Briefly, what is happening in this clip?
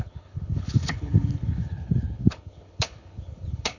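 Hand work on the plywood edge of a wooden boat hull: rubbing strokes with several sharp knocks on wood. A rooster crows in the background.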